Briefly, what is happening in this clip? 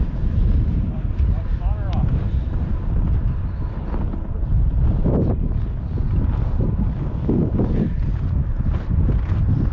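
Wind buffeting the microphone with a loud, uneven low rumble, and brief snatches of people's voices now and then.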